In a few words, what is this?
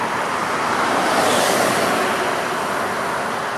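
traffic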